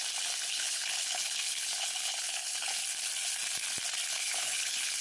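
Freshly added sliced onions and dried mutton pieces sizzling in hot oil: a steady frying hiss with a few faint pops.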